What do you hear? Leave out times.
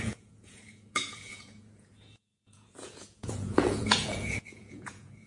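Plastic spoon clinking and scraping in a glass bowl of soup, close to the microphone, with sips taken from the spoon.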